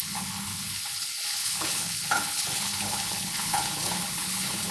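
Soya chunks sizzling as they fry in ghee on medium heat, stirred with a wooden spatula that scrapes and knocks against the pan a few times.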